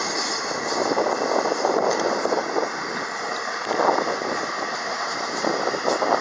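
Freight train hopper wagons rolling past, a steady rumble of wheels on rail that surges louder every second or two.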